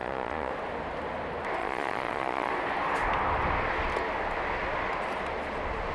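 Steady rushing roar of a wood- or charcoal-fired metal samovar's fire drawing hard while it is being stoked, with a fluctuating low rumble. A sharp click comes near the end.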